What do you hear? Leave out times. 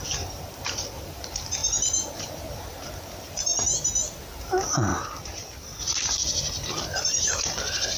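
Eurasian blue tit calling: several short rapid series of high-pitched chirps, with single sharp high notes between, an unusual call for a blue tit.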